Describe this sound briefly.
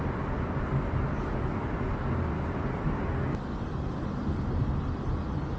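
Steady airliner cabin noise in flight: the even drone of the engines and the rush of air past the fuselage.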